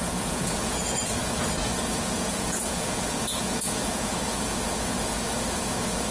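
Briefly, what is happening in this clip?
Steady background hum with about a dozen scattered clinks and knocks of dishes and utensils being handled during kitchen prep.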